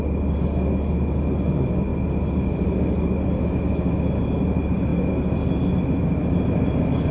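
Distant diesel locomotive running steadily: a constant low engine drone with a thin, steady high-pitched whine over it.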